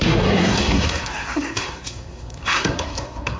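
A loud thump and crunch of drywall breaking through, followed by about a second of crumbling noise, then a few smaller knocks and rustles.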